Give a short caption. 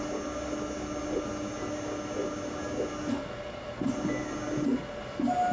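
Motorized force test stand driving a scalpel down into raw chicken breast.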